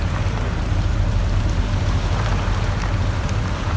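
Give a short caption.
Harbour ambience.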